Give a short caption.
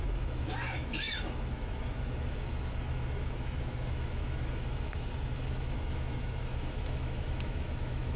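Steady low rumble inside a moving city bus.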